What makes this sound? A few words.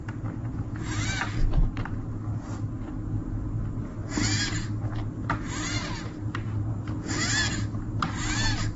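handling noise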